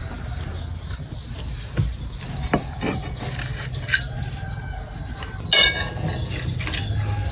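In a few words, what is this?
knife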